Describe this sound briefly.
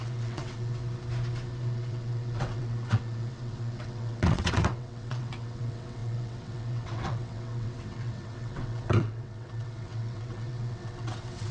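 Kitchen handling sounds over a steady low electrical hum: a refrigerator door and the items inside being moved.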